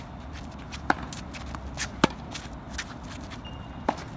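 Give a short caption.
Tennis ball being hit back and forth with rackets.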